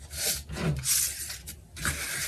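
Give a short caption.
Paintbrush bristles rubbing over the canvas in a few short scratchy strokes.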